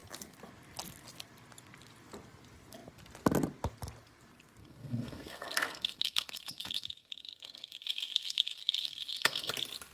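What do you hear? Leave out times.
Jelly-cube slime squeezed and pressed by hand, giving wet squelches and sticky clicks.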